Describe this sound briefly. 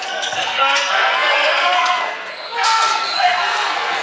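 Basketball dribbled on a hardwood gym floor, with the voices of players and spectators talking and calling out throughout, echoing in the large gym.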